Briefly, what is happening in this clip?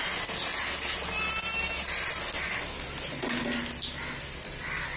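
Moong dal fritters deep-frying in hot oil in a kadai: a steady sizzle with small crackles. A few brief animal calls sound over it.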